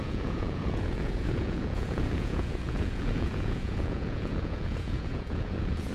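Steady wind rush and engine noise from an Aprilia Tuareg 660 parallel-twin adventure motorcycle under way on the road.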